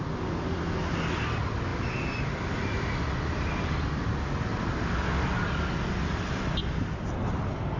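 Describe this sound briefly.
Busy street traffic: cars and motor scooters pass close by in a steady rumble.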